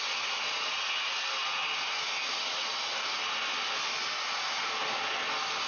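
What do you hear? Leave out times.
Steady hiss-like rushing noise with no distinct events.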